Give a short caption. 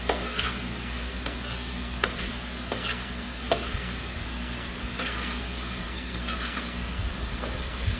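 Diced pork offal sizzling as it is sautéed in a wide steel pan, stirred and scraped with a spoon, with irregular clinks and scrapes against the pan.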